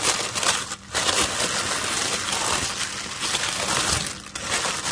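Tissue paper crinkling and rustling as it is pulled apart and unfolded by hand, with a couple of brief pauses.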